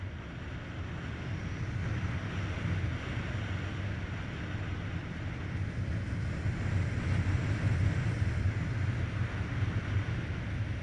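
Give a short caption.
Wind rushing over the microphone with road and tyre noise from a Volta BCN Sport electric motorcycle under way, with no engine note.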